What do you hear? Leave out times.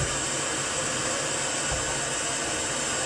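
Cold water running hard from a kitchen tap into a plastic measuring jug as it fills.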